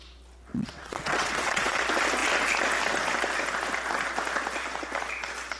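Audience applause that breaks out about a second in after the tribute ends, keeps up steadily, and begins to die down near the end.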